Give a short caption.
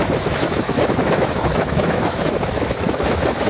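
Loud, steady helicopter rotor and engine noise mixed with heavy wind buffeting on the microphone, as from rotor downwash over open ground.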